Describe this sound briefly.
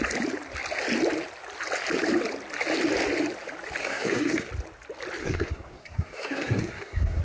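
A person wading through a shallow, pebbly river.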